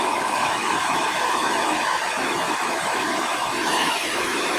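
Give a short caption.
Handheld gas torch burning with a steady hiss, its flame heating a steel knife blade to red heat so that silver solder will stick to it.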